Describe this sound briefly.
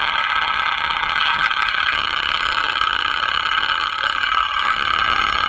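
Dirt bike engine running on a rocky trail, with constant knocks and rattles from the rocks under the wheels.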